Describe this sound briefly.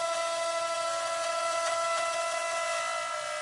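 CNC wood router's spindle whining at a steady high pitch while its bit carves a wooden log turned on the 4-axis rotary device, with a cutting hiss underneath.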